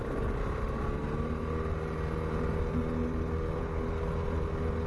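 Boat motor running as the boat moves across the lake, its pitch rising slightly over the first second or so, then holding steady.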